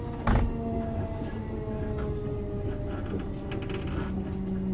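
Inside a Renatus Class 321 electric multiple unit on the move: steady running rumble under an electric whine of several tones that slowly sink in pitch. A single loud knock comes about half a second in.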